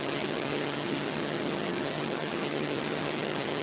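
Surf breaking and washing onto a sandy beach: a steady, even rush of noise.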